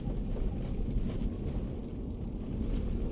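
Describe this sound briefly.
Daihatsu Terios heard from inside the cabin while driving: a steady low rumble of engine and road noise, with a few brief thumps along the way.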